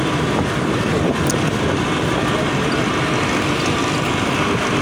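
Steady low rumble and rushing noise of a vehicle in motion, heard from on board, with no gear changes or clatter.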